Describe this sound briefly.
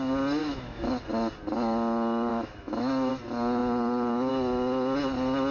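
Dirt bike engine held at high revs under the rider.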